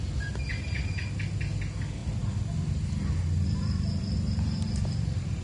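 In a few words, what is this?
kitten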